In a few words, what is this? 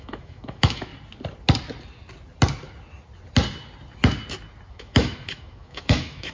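basketball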